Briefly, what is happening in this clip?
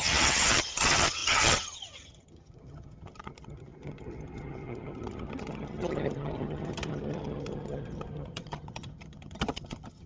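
Old metal downpipe being wrenched and pulled off the gutter and wall.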